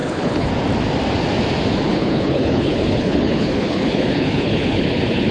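Steady rush of river water pouring over a low-dam spillway and churning through the rocks below it.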